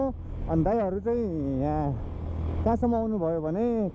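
A person's voice talking over the steady low hum of a riding motorcycle, with a short pause just after two seconds in; the hum fades a little after three seconds.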